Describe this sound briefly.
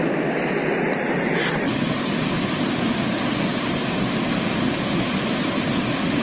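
Rushing water running steadily.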